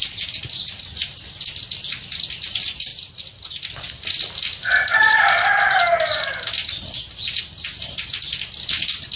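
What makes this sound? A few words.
rooster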